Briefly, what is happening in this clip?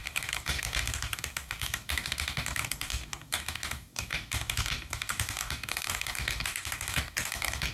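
Fast, steady typing on a stock Fuhlen H75S gasket-mount mechanical keyboard kit with a polycarbonate plate, full foam and Fuhlen Yellow Pro switches.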